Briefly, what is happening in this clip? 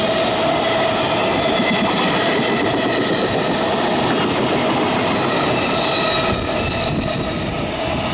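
EF210 electric locomotive and its long train of container flat wagons passing close by at speed.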